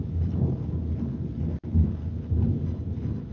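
Low, rumbling noise on a microphone, fluctuating throughout and cutting out briefly about halfway.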